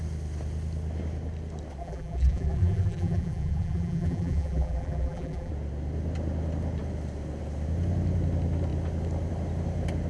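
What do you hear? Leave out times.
Lexus GX 470's 4.7-litre V8 engine pulling at low speed over a snowy trail, its hum swelling and easing with the throttle and rising briefly past the midpoint.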